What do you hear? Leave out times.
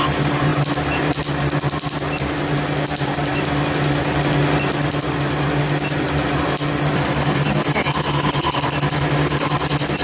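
Tattoo-removal laser firing a rapid run of sharp snaps as its pulses hit the skin, over a steady hum.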